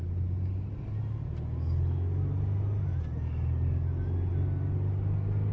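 Car cabin noise while driving: a steady low rumble of engine and road. It cuts off abruptly at the very end.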